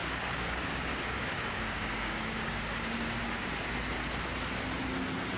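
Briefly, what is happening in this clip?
Steady rushing of a pumped artificial rock waterfall mixed with city street traffic.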